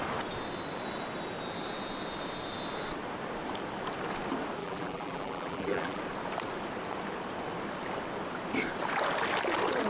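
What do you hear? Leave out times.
Shallow river flowing steadily.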